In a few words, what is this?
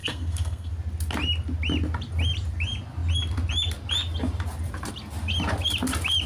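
chick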